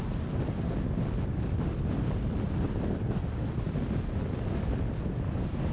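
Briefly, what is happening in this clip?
Wind buffeting the microphone of a camera on a vehicle moving along a road: a steady, low rushing noise with no distinct events.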